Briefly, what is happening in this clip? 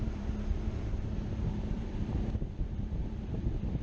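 Mercury two-stroke outboard motor running at a steady pitch as the boat cruises, with wind buffeting the microphone.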